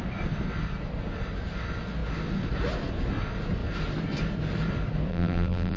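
Steady low rumble and hum inside a moving aerial gondola (cable car) cabin as it travels along its cable.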